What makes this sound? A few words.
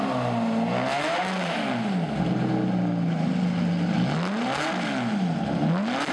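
car engine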